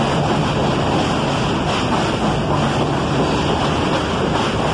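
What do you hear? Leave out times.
F train of R160 subway cars pulling into an elevated station alongside the platform: a loud, steady rumble and rush of steel wheels on the rails, with a faint low hum underneath.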